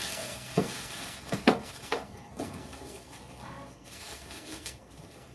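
Clear plastic wrapping crinkling and rustling as it is pulled off a water purifier, with two sharp knocks, the louder one nearly two seconds in.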